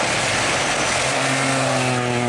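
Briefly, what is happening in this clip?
Peugeot rally car's engine revving hard as it drives past, its pitch climbing with each acceleration and dropping back at gear changes and lifts, several times over.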